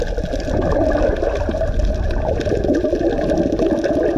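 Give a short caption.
Water recorded underwater through a camera's waterproof housing: muffled, continuous sloshing and gurgling, with a few faint low wavering tones and small clicks.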